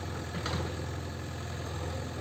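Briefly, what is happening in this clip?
JCB 3DX backhoe loader's four-cylinder diesel engine running steadily while its backhoe arm pushes at a mud wall. A few short knocks.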